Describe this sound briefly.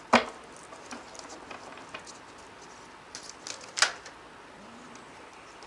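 A deck of cards being shuffled by hand: soft light clicking and flicking of cards.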